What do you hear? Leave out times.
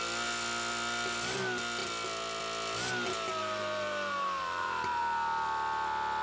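A homemade transistor sound circuit driving a horn loudspeaker on a motorcycle, giving a buzzing, F1-like engine whine whose pitch rises and falls as the throttle is opened and closed.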